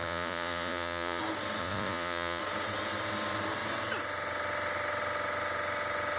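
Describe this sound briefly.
Air-powered orbital sander running against body filler on a truck's sheet-metal side panel.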